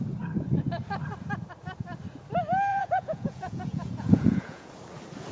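Sled sliding and scraping down packed snow, a rough crunchy rush, with a young child's high voice calling out in short bursts and one longer held call about two seconds in.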